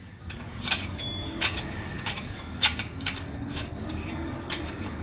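A spark plug being screwed in by hand into an aluminium cylinder head of a light-aircraft engine, giving a few small metallic clicks and ticks spread over the seconds.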